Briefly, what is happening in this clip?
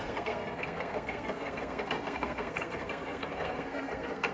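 Metal lathe running and cutting a thread along a metal bar held in a four-jaw chuck, with a steady hum and a steady high whine.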